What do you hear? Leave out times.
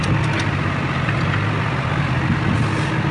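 Steady low engine-like hum.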